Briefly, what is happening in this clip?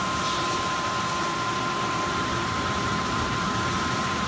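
Ryko Soft Gloss Maxx rollover car wash running, its foam brushes spinning against a car.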